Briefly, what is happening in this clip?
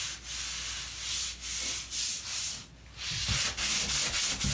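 Hand drywall sanding block rubbing back and forth over dried spackle on a wall patch in quick, even strokes, taking down excess compound and a ridge so the patch lies flush.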